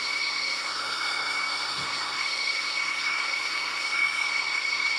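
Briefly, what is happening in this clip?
Handheld rotary tool running at high speed with a steady high-pitched whine, grinding rust spots off the iron haft of an antique war hammer.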